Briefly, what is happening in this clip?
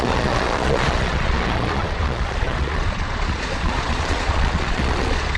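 Sea waves washing against a rocky shore, with wind buffeting the microphone.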